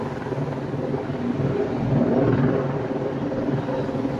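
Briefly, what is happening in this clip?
A convoy of team support cars with bicycles on roof racks and a motorcycle driving past close by, one after another: engines and tyres.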